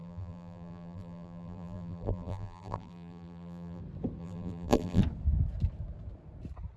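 The Peugeot 404 Cabriolet's door being handled: several sharp latch clicks, then a louder clunk and knocks about four and a half seconds in as the door is opened, over a steady low hum.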